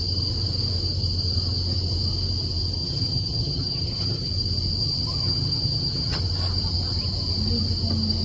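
Insects droning steadily at a high pitch, heard from inside a moving cable car cabin over a low steady rumble.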